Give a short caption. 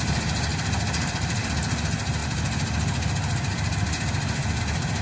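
Combine harvester running steadily as it cuts ripe paddy, a constant engine and threshing drone.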